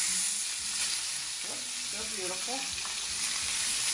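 Salmon fillets sizzling steadily in a hot nonstick frying pan as they are turned over with tongs.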